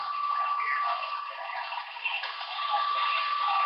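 CB base radio receiver hissing and crackling through its speaker on an open channel, the sound thin and narrow, with a steady whistle tone running through the static.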